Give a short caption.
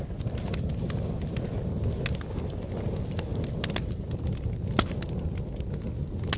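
Wood fire burning in a fireplace, crackling.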